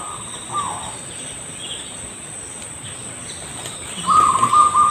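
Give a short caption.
Zebra dove cooing.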